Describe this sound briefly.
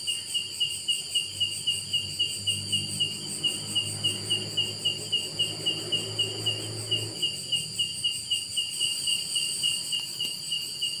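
Night insects calling: a cricket chirping in an even, rapid rhythm over a steady high-pitched trill from other insects.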